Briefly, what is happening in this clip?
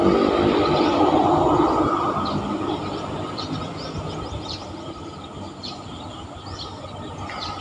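Motor vehicles crossing the concrete bridge overhead.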